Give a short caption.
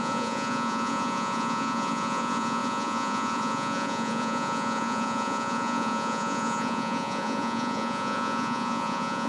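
Metal lathe running with no cut being taken: a steady motor and gear whine over a low hum.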